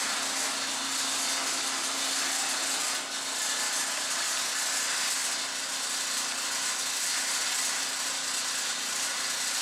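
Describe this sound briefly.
Whirlpool Cabrio electric clothes dryer running mid-cycle, a steady, unbroken drone with a low hum under it. It is running very noisy, a noise the owner takes as a sign that it needs repair.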